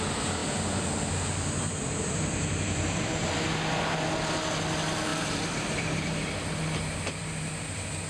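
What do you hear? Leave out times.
Diesel railcar's engine running with a steady low drone.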